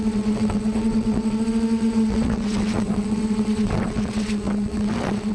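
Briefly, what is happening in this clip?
DJI F550 hexacopter's six motors and propellers humming steadily in flight.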